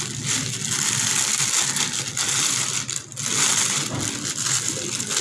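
Thin clear plastic polythene bag crinkling and rustling as hands handle it, with a brief pause a little past halfway.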